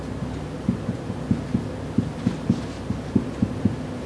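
Marker tip knocking and scraping on a whiteboard as characters are written: a series of short, soft knocks about three a second, over a steady low hum.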